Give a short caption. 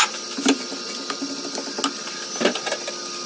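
Kitchen cooking sounds: scattered clinks and knocks of utensils against pots and dishes.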